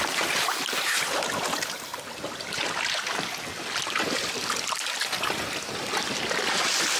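Wind on the microphone and choppy lake water sloshing against the boat, with small splashes from a smallmouth bass being held at the surface and let go over the side.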